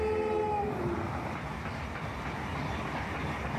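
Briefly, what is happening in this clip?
Long-distance passenger train passing a station platform: two long horn blasts whose pitch drops as it draws level.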